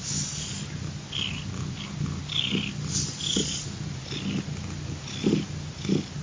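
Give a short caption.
Ginger domestic cat with an injured, bandaged front leg purring faintly and steadily. A few brief soft rustles sound over the purr.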